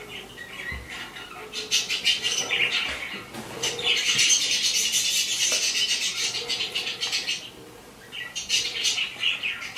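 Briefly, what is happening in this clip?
Small parrots chirping and chattering in bursts, played back from a computer video.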